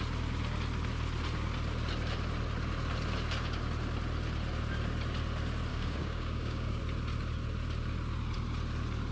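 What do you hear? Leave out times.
Tractor engine running steadily as it pulls a McCormick-Deering grain binder cutting wheat.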